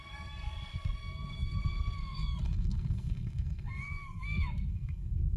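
Distant celebratory noise from spectators: a long steady pitched note lasting about three seconds, then two short rising-and-falling whoops. Underneath is a low rumble of wind on an outdoor microphone.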